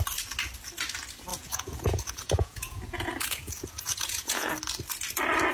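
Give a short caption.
Yellow-headed Amazon parrot biting and crunching a María biscuit held in its foot: irregular crisp cracks and crumbles from its beak. A few short soft sounds from the bird come in between the bites.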